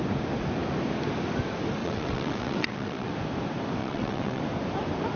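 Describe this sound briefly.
Steady rush of wind and ocean surf, with wind buffeting the microphone.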